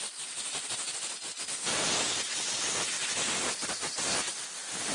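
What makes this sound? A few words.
compressed air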